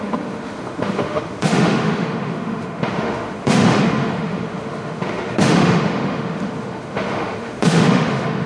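Aerial firework shells bursting overhead: four loud bangs about two seconds apart, each followed by a rumbling echo that dies away, with smaller pops in between.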